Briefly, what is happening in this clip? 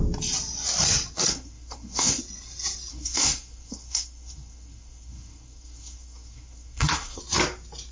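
Thin clear plastic sheet being peeled off the front of a pair of sealed lead-acid batteries and handled, crinkling in irregular bursts.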